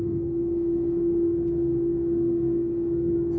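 Airbus A330-300 cabin noise during taxi, heard from a seat behind the wing: the idling engines give a steady droning hum with a low rumble beneath it.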